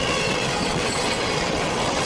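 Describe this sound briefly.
Mixed freight train's boxcars and hoppers rolling past close by: a steady loud rumble of steel wheels on rail, with thin high wheel-squeal tones running over it.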